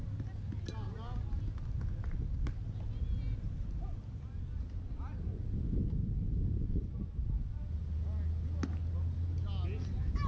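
Wind rumbling on the microphone over faint, distant voices of players and spectators on a baseball field, with a sharp knock about nine seconds in, around when the ball is put in play.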